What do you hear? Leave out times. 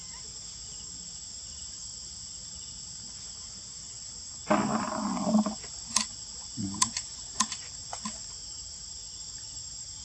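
A steady, high-pitched insect chorus.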